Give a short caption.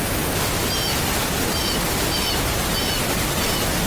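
Steady, loud rushing noise that does not change.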